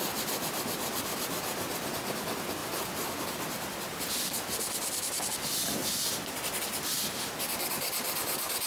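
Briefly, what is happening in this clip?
Soft graphite pencil hatching on paper, quick back-and-forth scratchy strokes laying in shading over the dark areas.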